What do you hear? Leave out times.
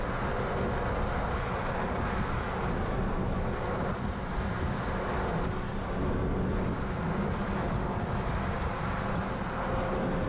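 Toyota Aristo being driven, with a steady loud rumble of engine and road noise and a wash of noise over it.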